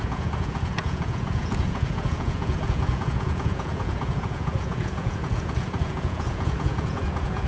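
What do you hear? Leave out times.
An engine idling steadily: a low, even rumble with a rapid, regular pulse.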